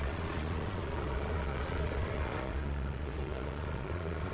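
Steady street noise with a low rumble of traffic.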